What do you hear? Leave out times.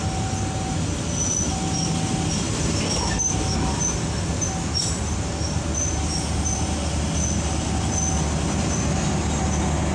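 Passenger train carriages rolling slowly past on the rails.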